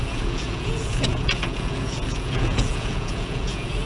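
Steady low road and engine noise inside a Toyota Aygo's cabin as it drives on a wet road in the rain, with a few light clicks about one and a half seconds in.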